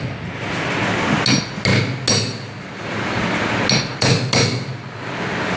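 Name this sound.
hammer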